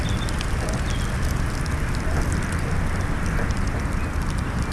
Weimar, Deutschland - nordPunkt
SeaM (Studio fuer elektroakustische Musik) - klangOrte - nordPunkt